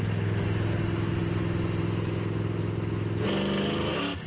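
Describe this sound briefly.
Cars running at road speed, heard from inside a car following a 1968 Chevelle with a 396 V8: a steady low engine drone under loud wind and tire rush.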